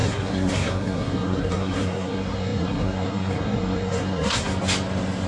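A steady machine hum with several low pitches held together, with a few light clicks and taps of hands working on wiring; the sound cuts off suddenly near the end.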